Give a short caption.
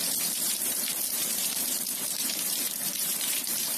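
Heavy rain falling steadily on wet asphalt and grass: a dense, even hiss of drops.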